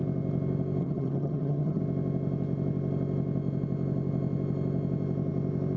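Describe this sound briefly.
Exhaust of a 1988 Toyota Celica All-Trac's turbocharged 2.0-litre four-cylinder, heard at the tailpipe, idling steadily.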